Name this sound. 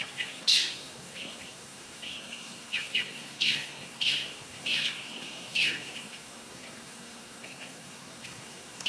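bird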